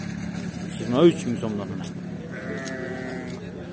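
Fat-tailed sheep bleating in a pen: one long bleat lasting about a second, starting near the middle, over a steady low engine hum.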